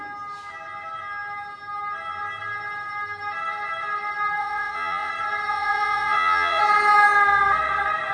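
Emergency vehicle's two-tone siren, alternating between a high and a low note about every second and a half. It grows louder to a peak about six and a half seconds in as it passes close, then eases off.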